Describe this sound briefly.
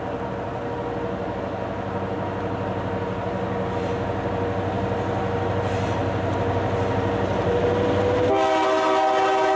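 EMD GP9 diesel locomotive approaching under power, its engine growing steadily louder.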